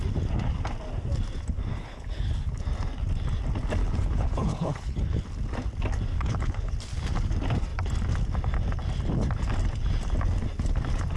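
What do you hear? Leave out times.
Mountain bike ridden fast down loose dirt singletrack: a constant low rumble of tyres and wind on the microphone, with irregular rattles and knocks as the bike jolts over the rough trail.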